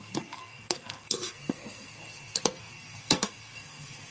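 Metal spoon stirring ground meat as it sautés in a metal pot: the spoon clinks and scrapes against the pot at uneven intervals over a faint sizzle.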